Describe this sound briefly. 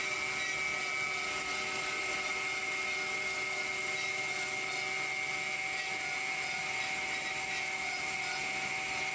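DoAll C4100A automatic horizontal band saw running, a steady machine noise with a few steady whining tones.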